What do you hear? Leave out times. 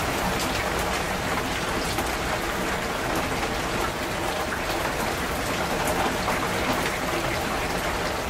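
Steady rain falling, with many individual drops heard as small scattered ticks.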